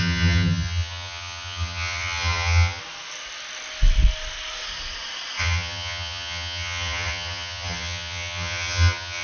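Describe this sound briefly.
Angle grinder with a cut-off wheel cutting sheet metal on a car's roof pillar, its motor whine dipping briefly a few times as the disc bites and lifts.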